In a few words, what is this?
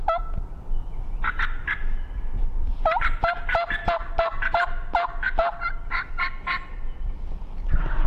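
wild turkey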